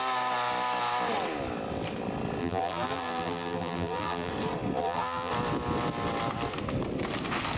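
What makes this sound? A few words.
chainsaw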